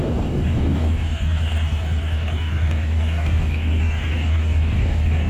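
Union Pacific diesel locomotive pushing at the rear of a container train as it passes over a steel bridge: a loud, steady low engine rumble, with a higher hiss joining in about a second in.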